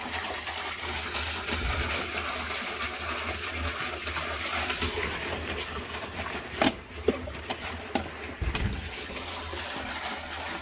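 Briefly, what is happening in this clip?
Glacial acetic acid pouring in a steady stream from a plastic jerrycan into an empty plastic drum, splashing on the drum's bottom.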